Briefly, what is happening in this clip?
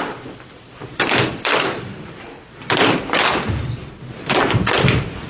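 A group of people clapping their hands in the rhythm of a clapping game: sharp claps in short clusters of two or three, with brief gaps between them.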